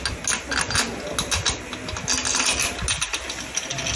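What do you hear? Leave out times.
Steel main-bearing bolts clinking against metal as they are set into the holes of an aluminium engine bearing carrier and turned in by hand: an irregular string of sharp metallic clicks and taps.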